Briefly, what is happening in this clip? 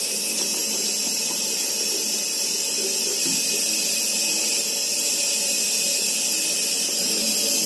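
Tap water running steadily into a washbasin as soaped silicone earplugs are rinsed between the fingers under the stream.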